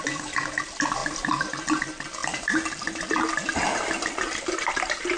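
Red wine pouring out of a 750 ml bottle into a pitcher, a rapid run of short bubbly gurgles as the bottle empties.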